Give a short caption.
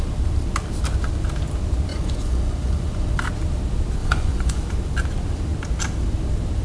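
Scattered light clicks and taps of hands handling wires and small plug connectors, about nine in all, over a steady low hum.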